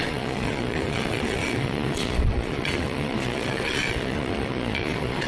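Close-up eating sounds: chewing chicken adobo and rice with scattered soft mouth clicks and fingers working rice on a plate, over steady background noise. A single low thump just before halfway through is the loudest sound.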